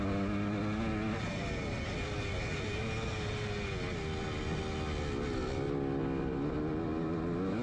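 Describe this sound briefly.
A 1981 Suzuki PE250's two-stroke single-cylinder engine, heard from on the bike as it is ridden. The engine revs rise in pitch several times through the gears and fall back at each shift or roll-off.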